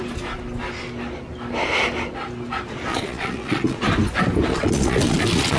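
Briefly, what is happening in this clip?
Small dog panting hard in quick, rapid breaths, in two loud stretches, after running about at full speed.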